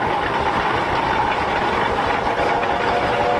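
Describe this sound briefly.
A steam traction engine running as it drives slowly across gravel, a steady mechanical noise throughout.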